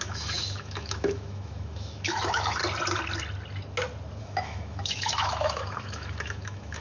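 Thick sattu sharbat poured from a small steel pot into a glass tumbler in three separate pours, splashing into the glass, with a few short knocks between the pours.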